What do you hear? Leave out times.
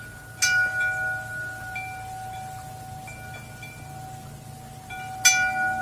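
Metal tube wind chime swaying and being struck now and then, each strike ringing on in a few overlapping pitches that slowly fade.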